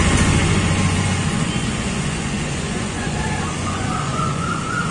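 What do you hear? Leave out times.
Stainless steel bowls, a plate and a spoon clinking and scraping while being handled at a cooking pot.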